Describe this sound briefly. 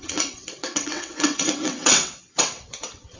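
Metal lid of a 3-litre Leo Natura Eco pressure cooker being fitted and twisted shut on the body: a run of irregular clicks, scrapes and knocks of metal on metal as the lid seats on the rim and the handles are brought together.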